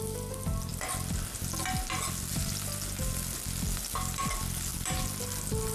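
Sliced red onion frying in hot oil in a pan: a steady sizzle, with a utensil clicking against the pan about half a dozen times as it is stirred.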